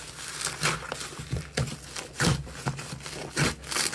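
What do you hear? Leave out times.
Hands squeezing, stretching and pressing slime, with dense sticky crackling and popping of air pockets.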